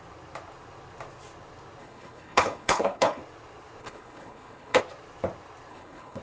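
Metal spoon clinking against a ceramic mixing bowl while beating softened butter and powdered sugar: a couple of faint clicks, then three loud clinks in quick succession about two and a half seconds in, one more loud clink near five seconds, and two softer ones after it.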